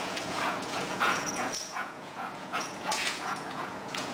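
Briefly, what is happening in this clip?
Alaskan Malamute spinning after its tail on a hardwood floor: claws scrabbling and clicking on the wood.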